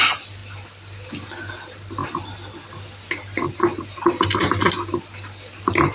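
Light clicks and knocks of vegetables and a glass jar being handled: one sharp knock just after the start, then a cluster of short clicks about three to five seconds in, with a faint steady low hum underneath.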